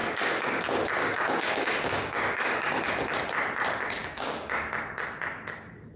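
Audience applauding, a steady run of claps that dies away about five and a half seconds in.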